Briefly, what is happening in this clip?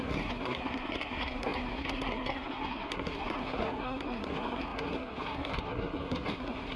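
Steady rolling noise from a mountain bike ridden over a rough track, with many small clicks and rattles throughout.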